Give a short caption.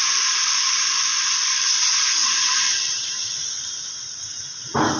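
Sliced onions and spices sizzling in hot oil in an aluminium pot, with a few spoon scrapes.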